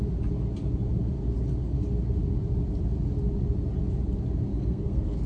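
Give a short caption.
Airbus A330 cabin noise while taxiing: a steady low rumble from the engines at taxi power and the wheels rolling along the taxiway.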